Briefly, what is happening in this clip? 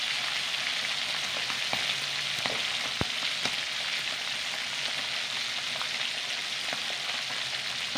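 Pork belly slices frying in hot oil in a wok, a steady sizzle that gradually gets a little quieter.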